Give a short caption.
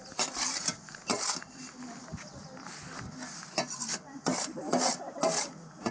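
Pane glass being worked loose and lifted out of an old wooden window frame: irregular sharp clinks and knocks of glass against wood, with scraping in between.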